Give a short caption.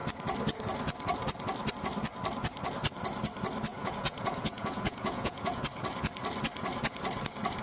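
Richpeace automatic pattern sewing machine stitching a zigzag seam: a fast, even clatter of needle strokes that runs steadily.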